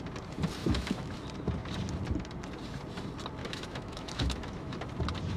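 Rain falling on the car's roof and windows, heard from inside the car: a steady hiss full of small drop ticks, with a few soft low thumps.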